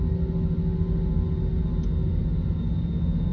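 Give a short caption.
Steady cabin rumble of an Airbus A321 taxiing on its jet engines at idle, with a droning hum over it and no rise in power.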